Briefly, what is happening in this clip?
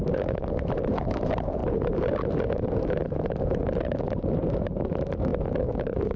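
Hurricane-force wind and driving rain buffeting a moving car, heard from inside the cabin.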